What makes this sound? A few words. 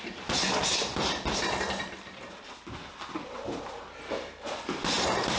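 heavy bag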